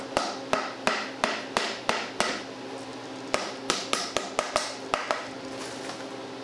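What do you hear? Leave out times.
A hand tool tapping and clicking on the small metal hinge of an antique Singer treadle sewing machine cabinet panel as the panel is unhinged. A few scattered clicks come first.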